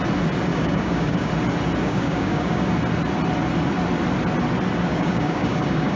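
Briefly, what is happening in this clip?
500 Series Shinkansen pulling out of a station and gathering speed: a steady rumble of the cars rolling past.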